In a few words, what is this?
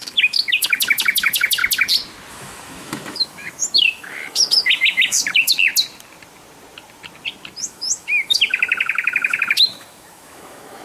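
songbird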